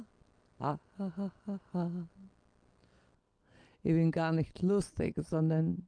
Sound effects > Human sounds and actions
Ich bin gemein -Grerman
female, voice, talk, gernan